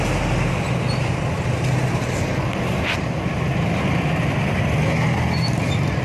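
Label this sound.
bus engine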